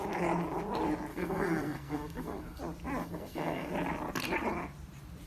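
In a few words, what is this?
puppy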